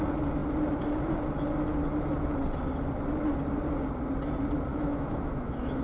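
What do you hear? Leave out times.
Loud, steady road and engine noise recorded by a vehicle's dashcam, with a hum that slowly drops in pitch.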